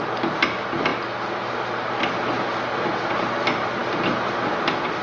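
Light, irregular clicks and taps of metal and plastic parts as a Moen volume-control valve cartridge and its trim piece are handled and fitted by hand into the brass valve body, over a steady background hiss.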